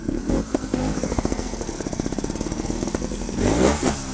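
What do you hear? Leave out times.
Trials motorcycle engine running at low, steady revs as the bike is ridden slowly over the trail.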